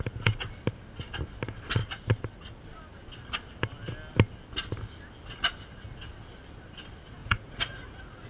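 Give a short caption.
Antique stationary gas engines running, firing in sharp pops at irregular intervals, over faint crowd chatter.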